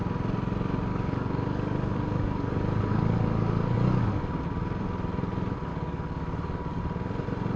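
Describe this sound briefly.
Motorcycle engine running at low, fairly steady speed while riding a rough dirt track.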